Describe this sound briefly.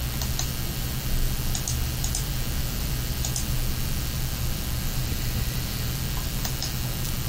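Computer mouse clicking: about ten single clicks at irregular intervals, over a faint steady low hum.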